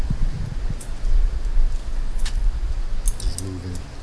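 Low, continuous rumble of wind and handling on a handheld camera's microphone, with a few light metallic jingles and clicks scattered through it.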